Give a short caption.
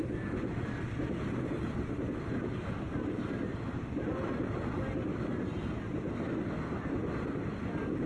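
Passenger train passing close by.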